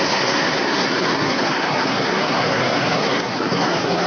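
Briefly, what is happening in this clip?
River water flowing in a steady rush.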